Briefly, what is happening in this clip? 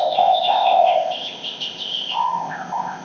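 Spotted dove (derkuku) cooing.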